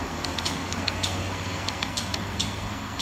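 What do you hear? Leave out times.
A run of quick, light clicks, irregularly spaced, as a Fire TV menu is navigated with the remote.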